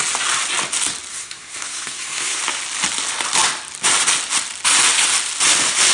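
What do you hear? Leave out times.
Blizzard Blanket survival wrap crinkling as gloved hands press and tape it down.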